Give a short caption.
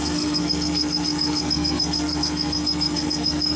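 Chinese mini lathe running an end mill that is milling a slot in a brass tube held in a toolpost vice: a steady motor hum and high whine.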